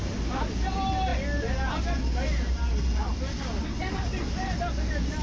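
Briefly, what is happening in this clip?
A sportfishing boat's engines running underway, a steady low rumble.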